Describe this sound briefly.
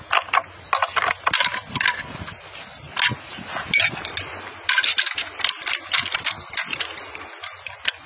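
Sharp cracks and pops in a rapid, irregular series, coming in clusters with short lulls between them.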